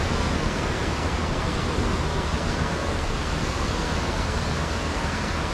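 Steady rush of surf breaking and washing up the beach, with wind buffeting the microphone as a low rumble.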